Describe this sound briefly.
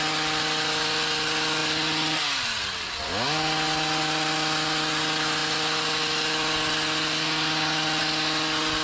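Stihl HS56C two-stroke gas hedge trimmer running at high revs while cutting shrub foliage.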